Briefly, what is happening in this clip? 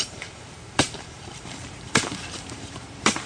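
A hoe striking hard, dry earth over and over as a trench is dug out.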